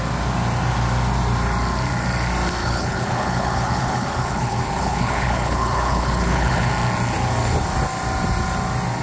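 Bitzer semi-hermetic reciprocating compressors on a Hill Phoenix refrigeration rack running: a steady, loud mechanical drone with a constant low hum. It includes the newly installed compressor, running on its own and pulling suction pressure down.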